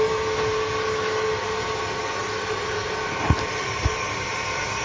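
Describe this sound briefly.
Toilet cistern refilling after a flush: the fill valve gives a steady hiss with a faint whistling tone.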